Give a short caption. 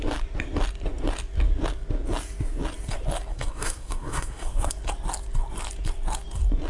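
Close-up crunching and chewing of a mouthful of dry raw sesame seeds: many small crisp crackles in quick, uneven succession.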